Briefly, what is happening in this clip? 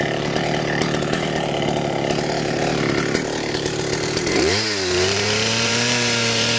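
Two-stroke chainsaw idling.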